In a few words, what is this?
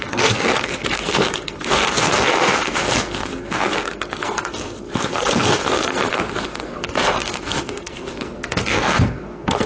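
plastic packaging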